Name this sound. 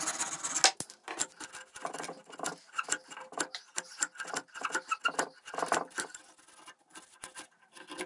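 saw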